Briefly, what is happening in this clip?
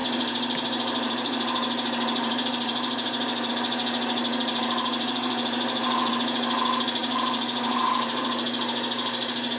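Wood lathe running steadily, spinning a spalted pecan bottle-stopper blank while a chisel cuts beads into it: a steady hum under a loud hiss.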